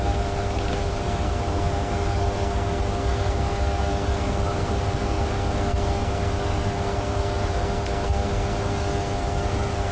V Drago, Ribniška ulica, Maribor, Slovenia - corners for one minute
one minute for this corner: V Drago and Ribniška ulica, transformer
24 August 2012, 20:41